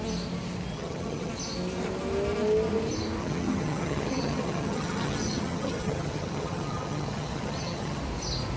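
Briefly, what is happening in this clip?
Honeybees buzzing in flight close by, their hum sliding up and down in pitch as they come and go.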